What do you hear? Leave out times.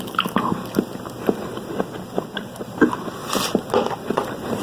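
Close-up chewing of a mouthful of chicken and rice, with a metal fork clicking and scraping against a plastic bowl.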